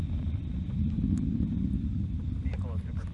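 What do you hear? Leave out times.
Distant rocket engine noise from an ascending Firefly Alpha: a steady low rumble that swells and eases a little.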